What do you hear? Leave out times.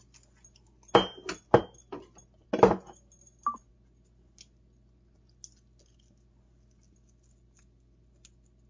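Handling noises.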